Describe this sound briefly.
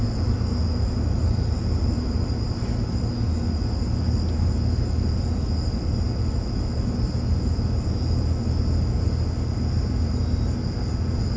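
Crickets trilling in a continuous high-pitched chorus that never breaks, over a steady low hum.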